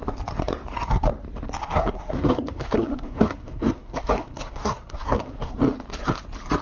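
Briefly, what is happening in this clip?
Refrozen freezer frost crunching in a dense, continuous run of crisp crackles as it is squeezed and broken up by fingers in a glass dish and bitten and chewed.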